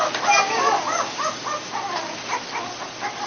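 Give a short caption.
Pit bull puppies, about three weeks old, whimpering and crying while being bathed.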